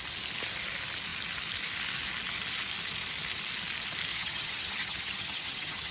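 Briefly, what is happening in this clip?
Chicken, sausages and tomatoes sizzling in a frying pan over campfire embers: a steady hiss with scattered sharp pops.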